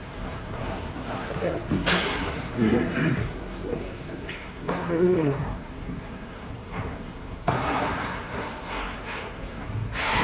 taormina, villa nettuno - dining area
mysterious hotel, in questionable shape, patina of former glory. the old lady works in the kitchen.
Taormina ME, Italy, 25 October 2009